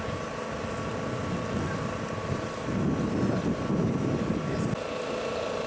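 Steady drone of an idling vehicle engine. A heavier low rumble of wind on the microphone swells from about two and a half seconds in and cuts off suddenly about four and a half seconds in.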